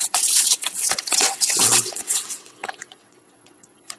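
Cellophane shrink wrap being torn and crinkled off a cardboard trading-card box: a quick run of crackles and small clicks that thins out after about three seconds.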